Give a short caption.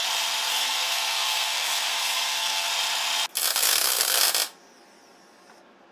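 Metal-fabrication power tools in quick succession.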